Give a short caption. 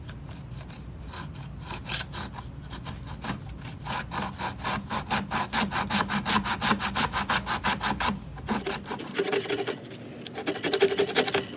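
Hand backsaw cutting through a walnut saw-handle blank held in a vise, with quick, rhythmic back-and-forth strokes. The sawing runs in several stretches with short breaks.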